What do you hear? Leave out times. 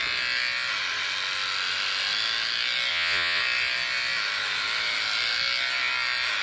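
Corded electric hair clippers buzzing continuously while cutting hair.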